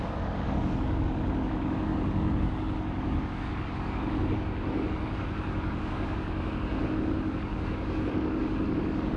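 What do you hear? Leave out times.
Engine of a small wooden river motorboat running steadily, with the wash of water along the hull.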